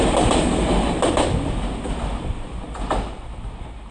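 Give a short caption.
Electric train passing a level crossing, its wheels clacking over the rail joints as the sound swells and fades.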